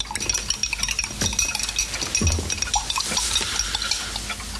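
A rapid, irregular run of light clicks and clinks, with a faint high ringing tone over them.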